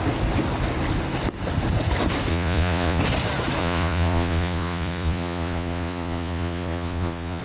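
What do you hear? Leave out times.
Heavy wind buffeting the microphone over the rush and slap of choppy waves on open water.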